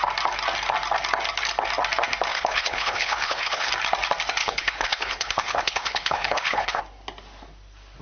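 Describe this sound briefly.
Small metal wire whisk beating a thick sauce in a plastic jug: a fast, dense rattle of the wires against the jug.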